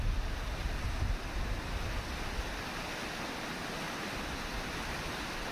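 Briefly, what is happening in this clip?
Steady rush of fast-moving river water.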